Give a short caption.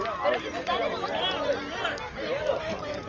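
Several voices talking at once, overlapping chatter with no single clear speaker.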